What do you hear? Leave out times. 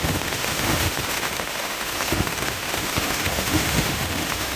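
Rain falling on a tent's fabric fly, heard from inside the tent: a dense, steady patter of many drop hits over a constant hiss.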